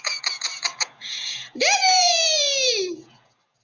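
A person laughing in quick pulses, then a long vocal cry that falls steadily in pitch. The sound drops out completely near the end.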